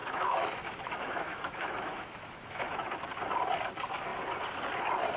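Hand digging in a post hole: a long-handled tool scraping and striking the soil in irregular strokes.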